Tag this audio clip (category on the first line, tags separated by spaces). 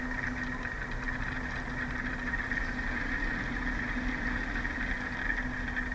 Soundscapes > Nature
modified-soundscape sound-installation nature data-to-sound soundscape Dendrophone phenological-recording